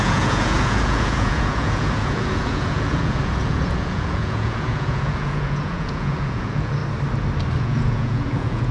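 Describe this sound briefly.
Road traffic.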